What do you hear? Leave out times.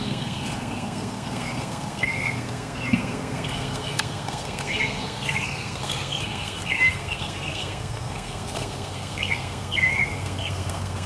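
Outdoor ambience of birds chirping: many short, scattered chirps throughout, over a faint steady low hum.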